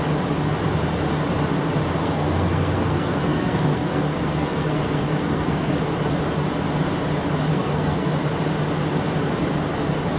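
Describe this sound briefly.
Steady low mechanical hum over constant background noise.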